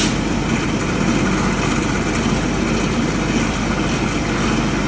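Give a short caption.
Steady low background hum.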